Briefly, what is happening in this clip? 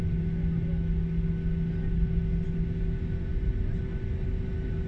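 Boeing 737-800's CFM56-7B engines at taxi idle, heard from the cabin over the wing: a steady drone with a low hum and a fainter high whine over a low rumble.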